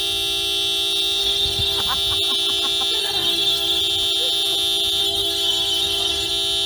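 Car horn held down in one long, steady blast, sounded by a husky resting its paws on the steering wheel; it cuts off suddenly near the end.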